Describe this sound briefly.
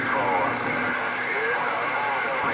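Galaxy radio's speaker playing unintelligible voices of distant stations, with wavering, garbled pitch, over a steady hiss of static.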